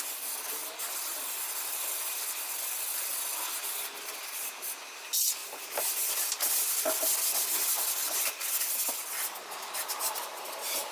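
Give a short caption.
Steel wool and a cloth rag rubbing wood stain into a bare teak tabletop and wiping it off.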